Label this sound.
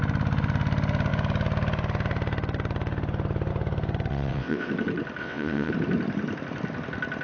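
power tiller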